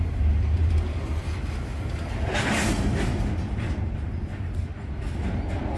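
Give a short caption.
Diesel-led track-geometry train passing, wheels clicking over the rail joints above a steady low rumble.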